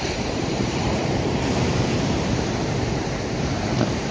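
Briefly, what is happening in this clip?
Surf washing onto a sandy beach, the hiss swelling and easing slowly, with wind rumbling on the microphone.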